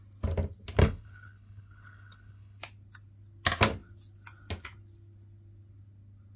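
A few sharp clicks and taps of craft tools and paper being handled on a table, the loudest about a second in and again near four seconds, over a steady low hum.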